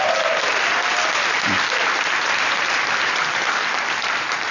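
A large audience, about a thousand people, clapping, with the applause easing off near the end.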